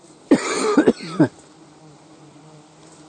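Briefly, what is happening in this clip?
A fly buzzing close by with a steady low hum, over scattered clicks and scrapes of a digging tool and gloved hands working stony soil.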